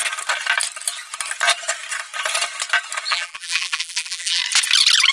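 Wire on a hand-wound welding-transformer coil being handled and pulled tight against its former: scattered light ticks and clicks, then denser scraping and rustling of the wire from about three and a half seconds in.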